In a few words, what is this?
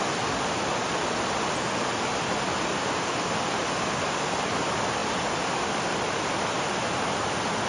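river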